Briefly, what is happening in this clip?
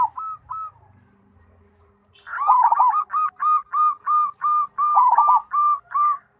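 Local-strain zebra dove (perkutut) singing: phrases of rapid, clipped coo notes at about one pitch, several ending on a lower note, repeated with short pauses between them.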